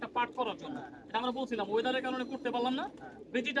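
A man talking, with domestic pigeons cooing in the background.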